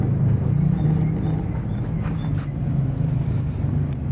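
A vehicle engine running steadily at idle, a low, slightly wavering drone, with a couple of faint clicks a little over two seconds in.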